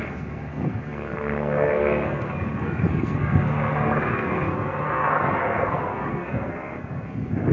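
Propeller-driven aerobatic airplane's piston engine droning overhead as the plane climbs vertically. A louder rush of noise comes near the end.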